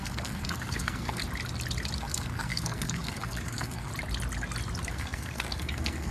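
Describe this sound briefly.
Steady trickling water, a continuous dense patter of small splashes.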